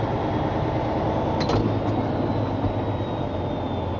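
Steady engine and road rumble heard inside the cab of a moving vehicle, with a few faint clicks about two seconds in.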